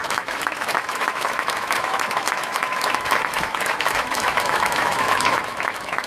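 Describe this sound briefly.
Marching band field show.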